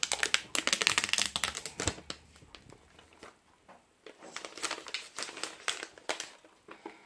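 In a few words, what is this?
plastic packaging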